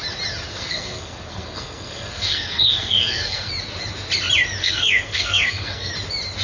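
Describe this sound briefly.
Small birds chirping, short high calls scattered through, over a quiet outdoor background.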